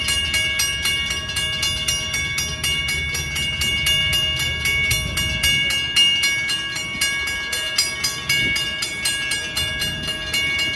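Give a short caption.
Railroad crossing bell ringing steadily while the crossing signals flash, over a low rumble.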